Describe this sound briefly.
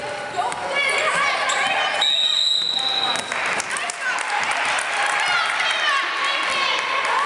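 A basketball bouncing on a hardwood gym floor during play, with players and spectators shouting and calling out, all echoing in a large gymnasium.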